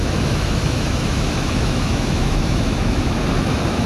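Water from a steel deck barge's side launch into a river: a steady loud rush of falling spray and churning white water as the displaced river surges along the hull and washes back toward the bank.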